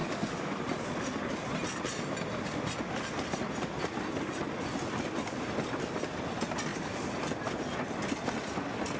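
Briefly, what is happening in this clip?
Huckleberry Railroad steam train No. 152 and its wooden passenger coaches rolling past close by. The wheels click over the rail joints.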